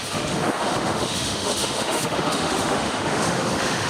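Basketballs bouncing on a hard court as players dribble, a run of short impacts.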